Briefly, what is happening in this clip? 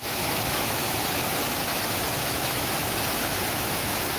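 Creek water rushing over rocks in a small cascade.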